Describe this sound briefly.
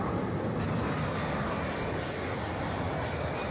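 Jet airliner engines at close range.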